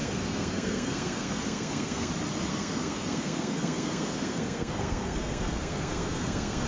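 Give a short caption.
Steady rush of a small waterfall and rocky cascade pouring white water into a deep river pool.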